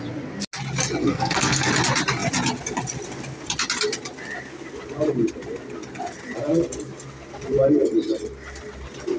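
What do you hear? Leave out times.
Many domestic pigeons cooing together in a loft, the calls overlapping without a break, with scattered short higher chirps.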